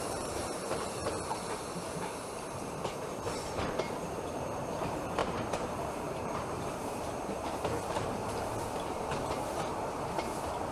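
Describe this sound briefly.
Narrow-gauge steam train running, heard from a carriage behind a Barclay 0-6-0T tank locomotive: a steady rumble of wheels with scattered clicks over the rail joints, and steam hiss.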